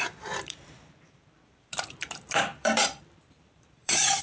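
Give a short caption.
A slotted spatula scraping and clanking against a frying pan and an aluminium saucepan as cooked mutton is spooned from one into the other: a dozen or so separate sharp knocks and short scrapes with pauses between.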